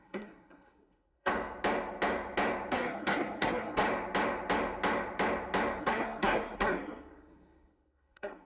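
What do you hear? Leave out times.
Hammer blows: a few single strikes.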